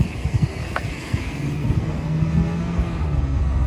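Wind buffeting the microphone outdoors, a low uneven rumble, with a faint steady low hum for a couple of seconds in the middle.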